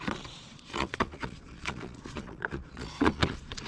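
Irregular clicks, taps and knocks of small parts and tools being handled, several a second, a little louder about three seconds in.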